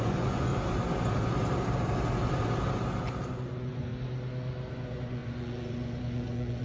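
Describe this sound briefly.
A John Deere tractor's engine running steadily as it drives, heard from inside the cab.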